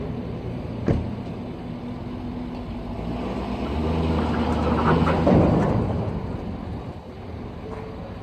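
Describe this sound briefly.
Electric motor on a tilt-deck container trailer whining steadily under load, its pitch sagging slightly.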